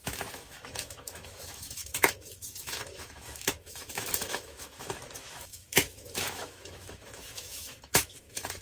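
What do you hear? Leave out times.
Dyed gym chalk blocks being crushed and crumbled by hand: irregular dry crunches and sharp cracks as the blocks break, with a soft powdery crumbling between them.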